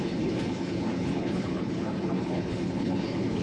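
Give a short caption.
Steady running noise of a moving suburban electric train heard from inside the carriage: the rumble of wheels on the rails and the carriage.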